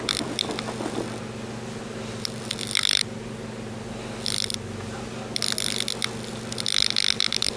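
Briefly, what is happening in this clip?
A series of short scraping and rustling noises, about seven in all, over a steady low electrical hum.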